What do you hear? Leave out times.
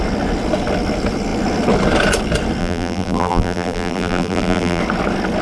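2020 Specialized Fuse 27.5+ mountain bike ridden along a dirt trail: steady rolling noise.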